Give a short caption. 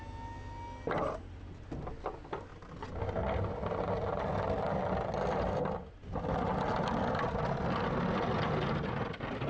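Ford F-250 plow truck's engine running with a steady low rumble.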